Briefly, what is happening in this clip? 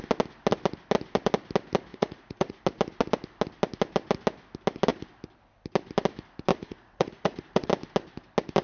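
Wolff Extrema firework cake firing a rapid, dense string of shots and bursts with crackle.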